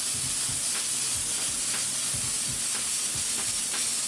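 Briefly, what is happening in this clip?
Airbrush spraying paint onto a t-shirt: a steady, continuous hiss of compressed air, unbroken throughout.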